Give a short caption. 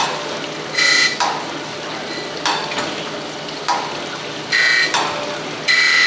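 Surface grinder's wheel taking a 5-thousandths pass on a cast-iron straight edge casting under flood coolant.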